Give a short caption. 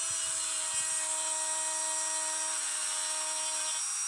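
Dremel rotary tool running at a steady high-pitched whine, its bit grinding and engraving into human skull bone with a hiss.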